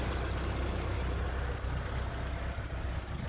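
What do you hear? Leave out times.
Nissan D21's 2.0-litre four-cylinder engine idling steadily, heard over the open engine bay.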